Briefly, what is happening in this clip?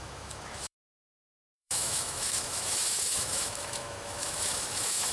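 Dry fallen leaves rustling and crunching under bodies shifting and lying down on the forest floor, after a brief cut to silence.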